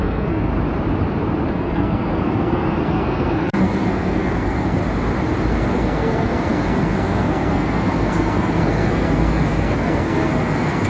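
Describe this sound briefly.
Steady city road traffic: trucks, buses, taxis and cars passing on a multi-lane road, their diesel engines and tyres blending into one continuous noise.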